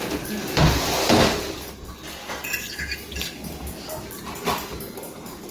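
Close-miked eating sounds from a plate of chicken, rice and ridged potato chips: chewing with two sharp crunching clicks about half a second in, then quieter chewing and a fork touching the plate.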